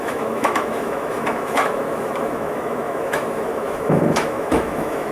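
Scattered light clicks and ticks from a screwdriver snugging up the wingtip screws on a foam wing, with a few louder dull knocks about four to four and a half seconds in as the wing is handled.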